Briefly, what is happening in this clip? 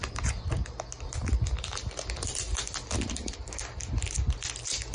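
Thin clear plastic wrapping around a Pokémon card crinkling as fingers pick and peel it open.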